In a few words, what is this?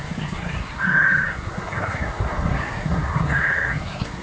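crow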